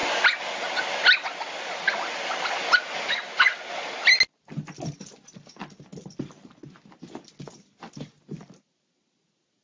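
A small long-haired dog whimpering, about six short high cries over a steady hiss. About four seconds in, the sound cuts to faint scattered taps and knocks, then goes silent.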